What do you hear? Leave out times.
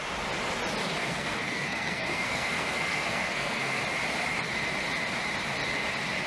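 Shinkansen bullet train passing close at speed.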